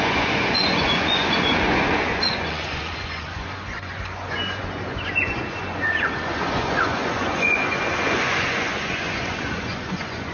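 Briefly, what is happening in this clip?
Birds calling, many short chirps and whistled notes scattered throughout, over a steady background hiss that swells and fades.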